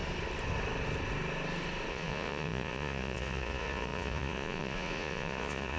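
A motor running steadily with an even hum.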